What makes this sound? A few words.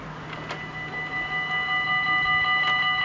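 crossing bell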